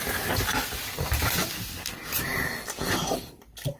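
Foam takeout container being opened and handled on a table: a few light knocks and scrapes, quieter toward the end.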